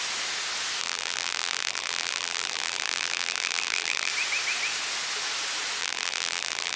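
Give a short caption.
Steady rushing of a waterfall.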